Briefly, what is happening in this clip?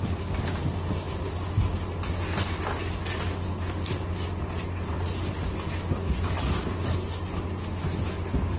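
Yorkshire terrier puppies moving about on newspaper, the paper rustling with scattered small clicks and scratches, over a steady low hum.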